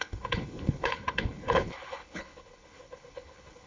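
A quick run of clicks and light knocks with low thuds over about two seconds, then a few faint ticks: hands handling a paint pen and small metal hardware on a tabletop.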